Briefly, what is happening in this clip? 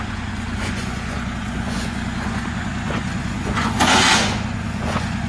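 Cat D4 dozer's diesel engine idling steadily, with a scatter of clicks and knocks.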